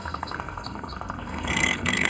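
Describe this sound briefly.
Tin pop-pop boat's flash-steam engine running, a rapid, even popping as its heated boiler pulses water out of the exhaust tubes and drives the boat along.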